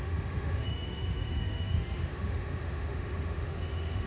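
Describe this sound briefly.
Heavy construction machinery, a crane and boom lifts, running with a steady low engine rumble.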